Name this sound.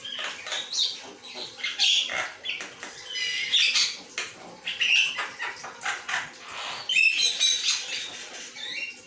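myna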